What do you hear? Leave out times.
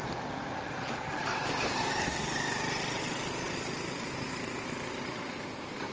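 Motorcycle running steadily through street traffic, with road and traffic noise throughout.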